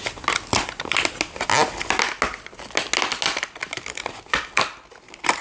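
A cardboard advent calendar door pried and torn open by hand along its perforation: a run of irregular crackles, small rips and rustles of the card.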